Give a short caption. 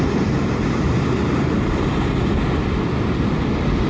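Steady rushing of river water running through a snowy rock canyon.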